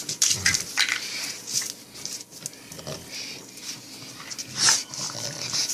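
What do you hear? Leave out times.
Two dogs play-fighting and tugging at a toy on a tile floor.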